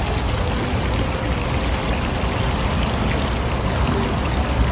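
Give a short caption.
Small fountain jets bubbling and splashing steadily into a shallow pool.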